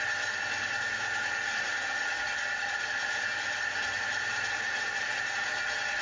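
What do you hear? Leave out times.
Tool and cutter grinder's wheel surface-grinding a steel vise plate: a steady, unchanging whine over a hiss of grinding.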